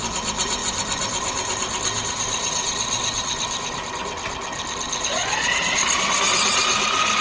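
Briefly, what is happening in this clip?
Milling machine running a circular cutting blade through the brazed filler on a gear, cutting a new tooth: a steady machining whine made up of several tones.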